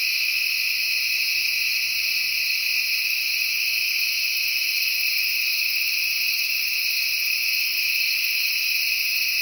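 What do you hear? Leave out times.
Steady chorus of crickets and other insects: several unbroken high trills at different pitches layered together, even and unchanging throughout.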